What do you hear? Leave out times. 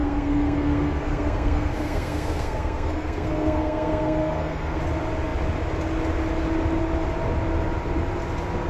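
Seibu 2000 series electric train running, heard from inside the car: a steady low rumble of wheels on the track with a whine from the traction equipment under the floor that climbs slowly in pitch.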